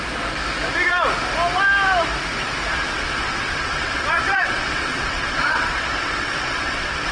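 Steady rush of a waterfall's water pouring into a narrow rock gorge, with a few short voice calls over it, the loudest near the start and about four and a half seconds in.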